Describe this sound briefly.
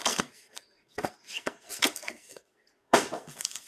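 Foil wrappers of Panini Contenders basketball card packs being torn open and crinkled by hand.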